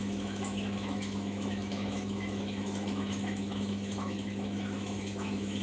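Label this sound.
washing machine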